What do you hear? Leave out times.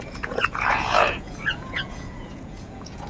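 A group of house crows cawing at intervals.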